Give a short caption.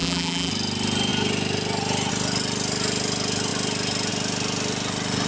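J.P. Sauer WP151L air-cooled piston air compressor, driven by its electric motor, running steadily with a fast, even pulsing from its pistons.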